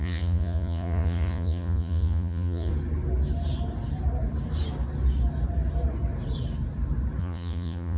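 Small songbirds chirping, short high calls repeating several times a second, over a steady low rumble.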